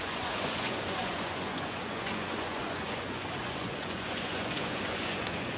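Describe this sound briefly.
Steady rushing outdoor noise, even and unbroken, with a few faint ticks and no distinct events.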